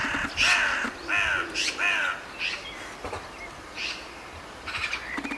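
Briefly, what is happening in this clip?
Magpies chattering.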